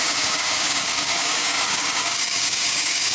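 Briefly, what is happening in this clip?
Sawmill machinery running loudly and steadily, with a high-pitched whine over the noise.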